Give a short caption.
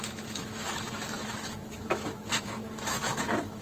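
A knife cutting Malabar spinach stems and leaves on a plastic cutting board.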